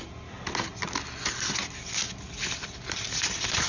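Paper rustling and crinkling as a folded paper insert is handled and unfolded, with short crackles throughout and a sharper one about two seconds in.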